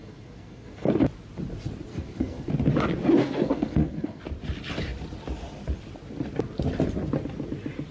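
Silk ribbon being wrapped and tied around a cardboard gift box: rustling and sliding of the ribbon, with light knocks against the box. There is a pair of knocks about a second in and a sharp one at about four seconds.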